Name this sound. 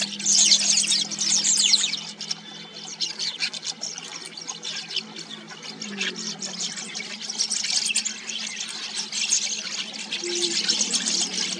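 water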